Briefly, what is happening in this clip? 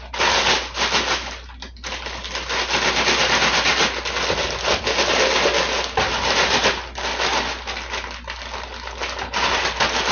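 Plastic zip-top freezer bag crinkling and rustling as it is pressed shut and shaken and kneaded, with raw shrimp and marinade inside.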